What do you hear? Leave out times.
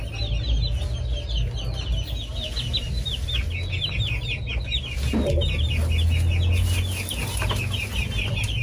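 Farmyard pen sounds: a steady, rapid, high chirping runs throughout, while a bundle of leafy greens rustles as it is carried and dropped into a cage.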